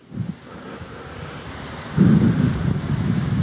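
Soundtrack of a synchronized swimming video playing over a hall's speakers: a noisy rumble that comes up early and swells about two seconds in.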